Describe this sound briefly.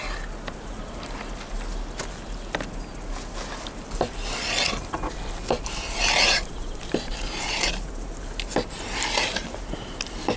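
Kitchen knife slicing raw heart on a wooden cutting board: sharp knocks of the blade meeting the board, mixed with short swishing strokes of the knife through the meat.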